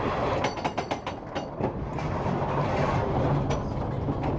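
Mine-train roller coaster train on its lift hill: a steady low rumble of the cars on the track with a quick run of clacks in the first two seconds and a few single clacks later.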